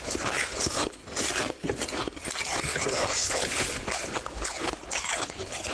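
Crushed snowy ice crunching and scraping as a plastic spoon digs into it and scoops it up: a dense, continuous run of crackles and scrapes.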